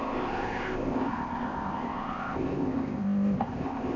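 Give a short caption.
Honda Civic EG6 race car's VTEC four-cylinder engine at high revs, heard from inside the stripped cabin.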